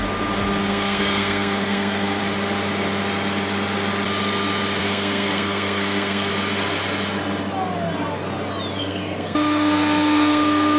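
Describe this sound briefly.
CNC router spindle cutting a block of PEEK plastic, a steady whine over a constant hiss. First comes the facing pass with a single-flute insert mill at 12,000 rpm.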